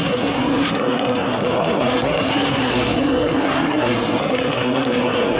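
Inmotion V14 electric unicycle riding along a dirt trail: a steady motor hum whose pitch drifts gently up and down with speed, over the rush of the tyre rolling on dirt and leaf litter.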